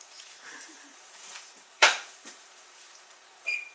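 Kitchen utensils knocking against cookware: one sharp knock about two seconds in, a lighter one just after, and a short ringing clink near the end, over a faint steady hum.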